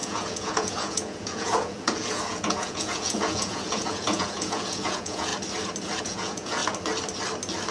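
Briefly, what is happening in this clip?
A spoon stirring and scraping a thickening finger-millet and jaggery batter in a steel pot, a rapid, irregular stream of metal-on-metal clicks and scrapes.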